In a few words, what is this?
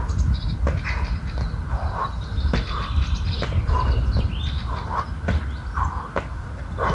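bird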